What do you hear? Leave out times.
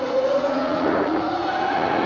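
Sur-Ron X electric dirt bike's motor whine at cruising speed over a steady rush of wind and tyres on a wet road.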